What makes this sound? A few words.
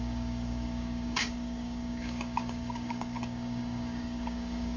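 desoldering pump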